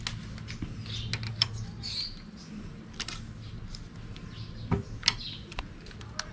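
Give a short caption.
Light, irregular clicks and small metallic taps of hand tools and brake parts being handled while a brake hose fitting is positioned on the master cylinder.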